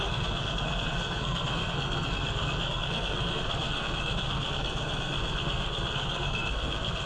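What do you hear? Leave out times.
1946 Indian's flathead V-twin engine idling steadily while its carburetor mixture is being tuned.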